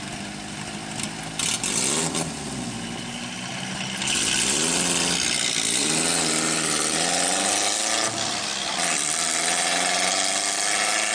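The engines of a 1924 Fiat 501 and a 1926 Fiat 509 SM revving up and down several times, then pulling away together under acceleration. The sound gets louder from about three and a half seconds in.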